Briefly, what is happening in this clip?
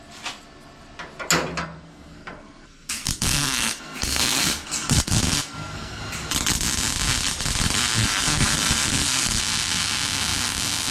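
Metalworking power tools repairing rust in a car body's A-pillar. There are long stretches of harsh steady noise, broken by a short pause.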